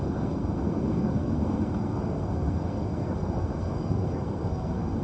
This recording was made in Brancaster Staithe, Norfolk, UK. It is a small town nearby to Kings Lynn, the conditions were very windy, but there were wading birds and geese etc in the area. In this recording you can hear a seagull picking up and dropping a mussel from height, to try and crack open its shell. Recorded on Mixpre6/USI Pro in a rycote windshield. Apologies for the small amount of wind-noise in the recording, I had full windshield and dead cat covering on the microphones.
There is also the distance sound of ship masts rattling in the wind.
Kings Lynn, UK, 2 February 2019